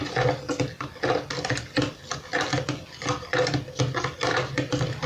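Spoon stirring buttermilk in a plastic bowl, clicking and scraping against the bowl in a quick, irregular rhythm of several strokes a second, dissolving sugar into it.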